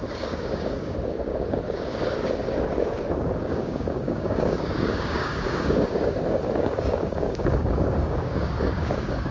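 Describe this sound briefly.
Sailboat hull driving through open-sea waves, water rushing and splashing along its side, with wind buffeting the microphone.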